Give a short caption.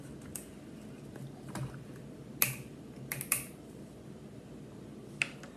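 Plastic screw cap of a sports-drink bottle being twisted open by hand: a handful of sharp plastic clicks and cracks.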